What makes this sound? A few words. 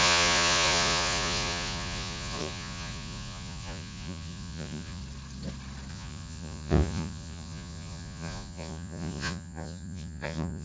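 frying pot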